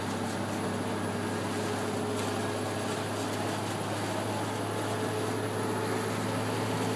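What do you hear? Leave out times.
Heavy rain hissing steadily over the running engine and road noise of a vehicle driving in the downpour.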